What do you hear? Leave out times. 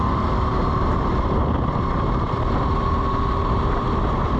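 Racing go-kart engine running hard, heard from on board the kart: a steady high engine whine that wavers slightly in pitch as the throttle changes, over a dense low rumble.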